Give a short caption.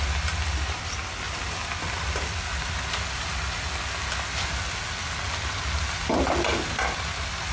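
Egg noodles and vegetables sizzling in a frying pan as they are tossed with wooden chopsticks, with a steady low hum underneath. Now and then the chopsticks click against the pan.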